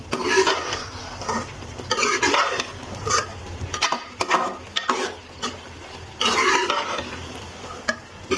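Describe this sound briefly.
A steel spoon stirring and scraping through eggplant and taro pieces in a metal pot while they sizzle in oil.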